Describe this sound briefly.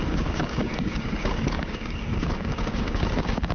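Mountain bike descending a dirt trail at speed.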